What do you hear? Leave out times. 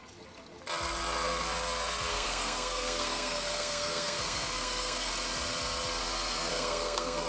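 Drill press spinning a hole saw through a carbon-fibre sheet, cutting a round gauge hole.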